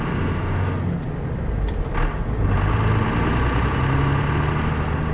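Cummins inline-six diesel engine of a Dodge Ram W250 pickup pulling away, heard from inside the cab. The engine note rises and falls as the truck gets under way.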